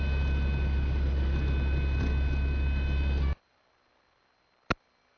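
Cessna 150's four-cylinder Continental O-200 engine and propeller droning steadily in the cabin at reduced power, about 1800 RPM. The drone cuts off abruptly a little past halfway, leaving a faint hiss with a single click near the end.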